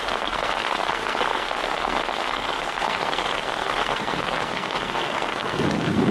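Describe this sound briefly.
Steady rain falling, a dense, even hiss of countless small drop hits.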